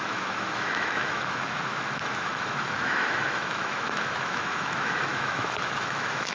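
Steady hiss of pouring rain, with a person's heavy breathing swelling about every two seconds. A few sharp clicks cut through, the loudest pair near the end.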